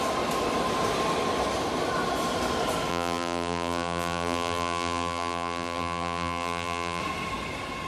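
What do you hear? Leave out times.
BART Fleet of the Future subway train pulling into an underground station platform and slowing down, with steady wheel rumble and a steady high whine.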